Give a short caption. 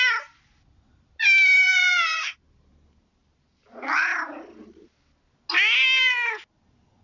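Domestic cats meowing.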